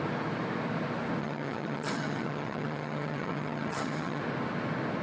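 Steady hiss of pneumatic bonding-paste dispensing equipment while paste is pushed through the applicator gun, with two sharp clicks about two seconds apart. Near the end it cuts abruptly to a louder hum with several steady tones.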